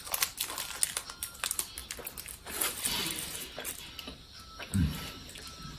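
Thin plastic wrapper crinkling around a mame daifuku (bean-studded rice cake) as it is held and bitten, with small clicks and rustles mixed with chewing. A brief low mouth sound about four and a half seconds in.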